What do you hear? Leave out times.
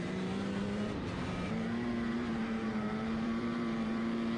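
Snowmobile engine running under way, heard from the rider's seat.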